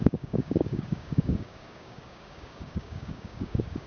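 Wind buffeting the microphone in irregular low gusts, heavy for the first second and a half, then easing, with a few more gusts near the end.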